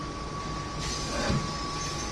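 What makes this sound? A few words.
egg tray machine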